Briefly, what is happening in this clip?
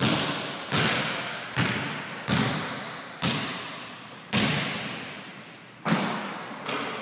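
A basketball bouncing and being dribbled on a hardwood gym floor, with irregularly spaced thuds.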